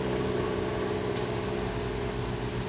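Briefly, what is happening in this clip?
Crickets trilling in a steady, unbroken high chorus.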